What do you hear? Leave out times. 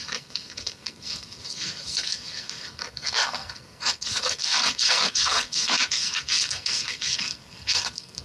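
Scissors cutting through paper along a drawn pattern line.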